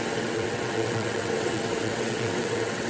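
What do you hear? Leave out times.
Steady whooshing air blower with a constant hum, from the soldering bench's air equipment.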